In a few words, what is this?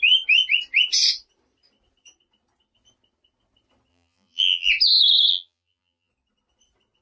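songbird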